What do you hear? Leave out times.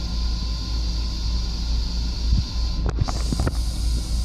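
Long Island Rail Road M7 railcar toilet flushing.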